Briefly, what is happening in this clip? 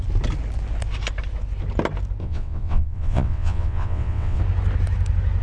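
Steady low rumble of a parked car, picked up by a camera mounted on the outside of its windshield. Over it come a few sharp clicks and knocks from the car as the driver moves about and gets out.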